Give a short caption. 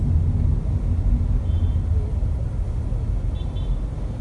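Low, steady rumble of a car creeping in stop-and-go city traffic, heard from inside the cabin, with a few brief clicks.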